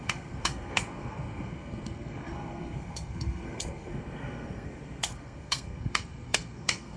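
Hammer tapping a socket held on the centre of an AC compressor clutch to drive the clutch onto the compressor shaft: a few light clicks near the start, then five sharp metallic taps about half a second apart in the last seconds.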